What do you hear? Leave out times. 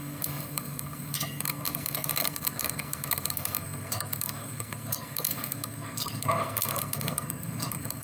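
Dry twigs crackling and popping as a fire catches in a homemade steel rocket stove.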